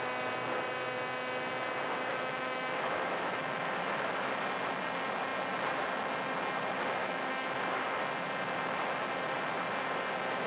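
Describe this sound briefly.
Sky Surfer RC plane's electric motor and propeller whining steadily, recorded from the onboard camera over a rush of air noise.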